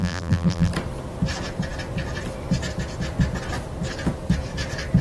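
Felt-tip marker writing on paper: faint, quick scratching strokes as words are written out.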